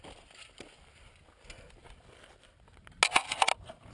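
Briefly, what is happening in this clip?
Scattered small knocks and rustles.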